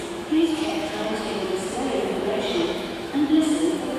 Victoria Line, London, UK - Victoria Station, London.
Arrival and departure announcements at Victoria Station, London. Recorded on a Zoom H2n.
17 August, 12:15